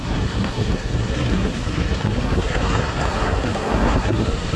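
Wind buffeting the microphone of a GoPro on a mountain bike riding a trail, with the bike rattling over rough ground in many short clicks.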